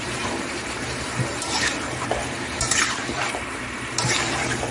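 Chicken pieces frying in oil in an aluminium kadai, a steady sizzle, with a spatula scraping and stirring against the pan about three times.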